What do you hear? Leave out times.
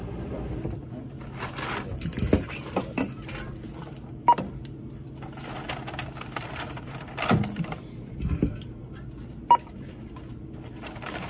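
Checkout counter handling noise.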